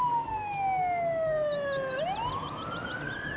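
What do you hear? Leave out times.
Fire engine siren wailing.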